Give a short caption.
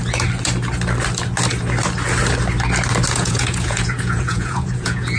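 Paper wrapping rustling and crinkling as hands unwrap small plants.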